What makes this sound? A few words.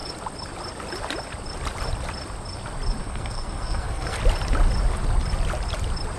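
boat paddling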